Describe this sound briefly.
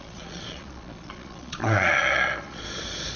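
A man sniffing and breathing hard through his nose from the heat of very spicy noodles.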